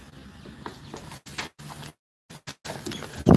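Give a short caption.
Arrows being pulled out of a foam archery target and handled.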